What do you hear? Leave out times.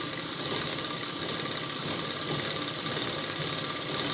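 Sewing machine running steadily, stitching a long line through fabric.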